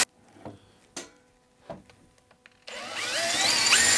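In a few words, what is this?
power drill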